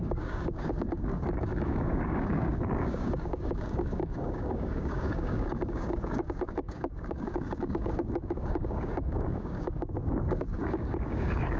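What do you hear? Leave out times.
Wind buffeting the microphone of a mountain bike's point-of-view camera, over knobby tyres rolling on a dry, stony dirt trail, with frequent clicks and rattles from the bike over the rough ground.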